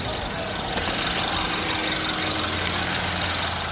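A car engine running close by with steady street noise: a low, even engine hum under a broad rush of sound that starts abruptly and holds level.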